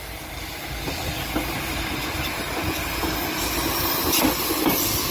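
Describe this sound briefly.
Diesel multiple unit passing close by on the station tracks: its engines run and its wheels click over the rail joints and points.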